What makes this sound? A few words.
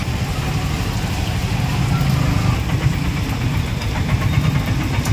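auto-rickshaw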